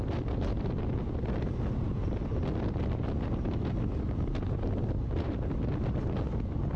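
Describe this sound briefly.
Wind buffeting the microphone held out of a fast-moving passenger train coach, over the steady rumble of its wheels on the track.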